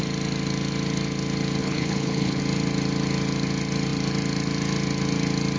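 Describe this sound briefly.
Pressure washer engine running steadily at constant speed, with the hiss of a rotary surface cleaner spraying across concrete.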